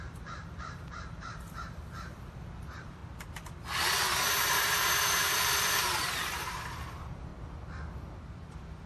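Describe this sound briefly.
Bauer 20V cordless electric chainsaw running in three bursts.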